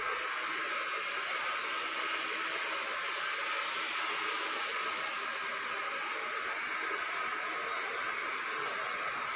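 Small electric appliance motor running steadily with a whooshing, airy hiss. It switches off suddenly near the end.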